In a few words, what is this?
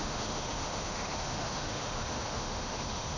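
insects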